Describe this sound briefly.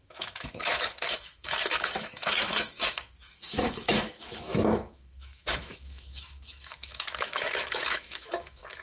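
Gloved hands packing ground-meat mixture into a foil-lined metal loaf pan: irregular crinkling of the aluminium foil and the plastic gloves.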